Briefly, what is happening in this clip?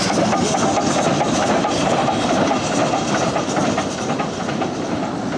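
Achenseebahn steam tank locomotive working toward and past the listener.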